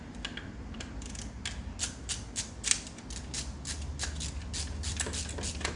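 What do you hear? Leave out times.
Electrician's wire cutters snipping and stripping cable cores and insulation.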